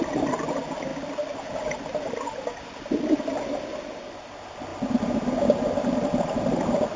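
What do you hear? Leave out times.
Scuba diver breathing through a regulator underwater.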